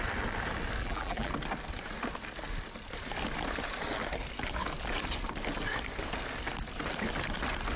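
Mountain bike riding a rocky singletrack: tyres rolling over loose stones and the bike rattling, with frequent short sharp knocks. Low wind rumble on the camera's microphone runs underneath.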